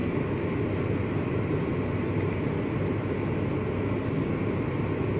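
Steady low rumble with a light hiss inside a Volkswagen Touareg's cabin: the background noise of the parked car, with no clear pitched note and no sudden sounds.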